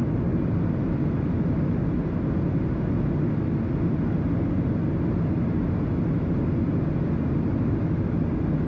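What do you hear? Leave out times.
Steady low cabin roar of a Boeing 737-800 in flight, heard from inside the cabin: its CFM56-7B turbofan engines and the rush of air over the fuselage, unchanging throughout.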